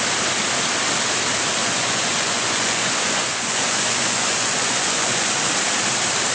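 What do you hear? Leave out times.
Waterfall cascading over limestone steps into a pool: a steady, loud rushing of water that holds even throughout.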